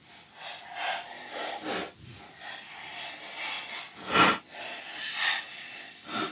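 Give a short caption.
Precision screwdriver with a Torx bit turning small screws out of a plastic trackball housing: a run of short, soft scraping and squeaky rasps, with a few sharper clicks of the driver and housing being handled.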